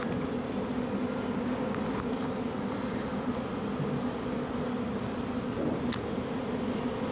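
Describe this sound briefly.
Honeybee swarm in flight: a steady hum of many bees.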